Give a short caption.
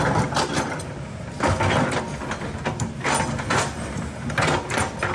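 Kobelco excavator's diesel engine running steadily while the machine works, with repeated clanks, knocks and scraping of the steel bucket against rock and stone.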